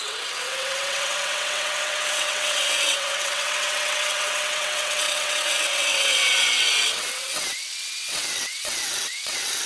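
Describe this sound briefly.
Angle grinder with a thin cut-off disc cutting into a square steel bar held in a vise.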